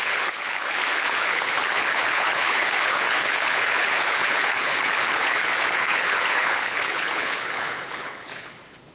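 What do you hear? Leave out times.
Audience applauding.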